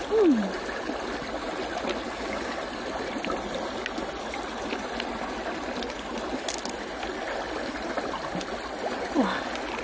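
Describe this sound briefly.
Steady sound of running stream water, with a few short falling vocal exclamations ("oh!") and a few faint clicks as the pearl mussel is handled.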